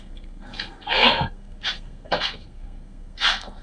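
A person's quiet breathing: about half a dozen short, breathy puffs of air, one of them slightly voiced and falling in pitch.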